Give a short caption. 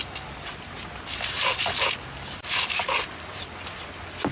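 Stone-on-stone grinding: grated coconut is rubbed and crushed on a flat grinding stone in short bursts of quick back-and-forth strokes.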